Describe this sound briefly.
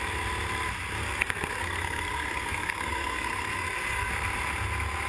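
Go-kart engine running at race pace, heard from on board, its pitch climbing steadily along the straights and falling away several times as the throttle is lifted for corners.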